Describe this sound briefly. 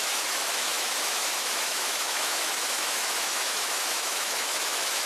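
Steady rain falling, a dense, even hiss of many drops with no thunder.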